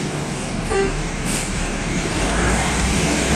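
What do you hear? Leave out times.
Road traffic with a large diesel bus, a Mercedes-Benz 1626 coach, passing close alongside motorcycles.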